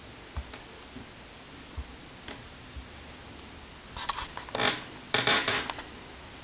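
Handling noise: a few faint taps, then a cluster of short scraping, rustling bursts about four to five and a half seconds in.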